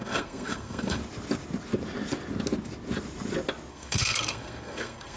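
Small metallic clicks and clinks of a socket tool and a loosened 14 mm seat-mounting bolt as the bolt is spun out by finger, with one louder metal clatter about four seconds in.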